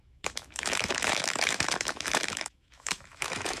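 Plastic candy bags crinkling and crackling as they are handled and emptied, starting about half a second in, with a brief pause about two-thirds of the way through before the crinkling resumes.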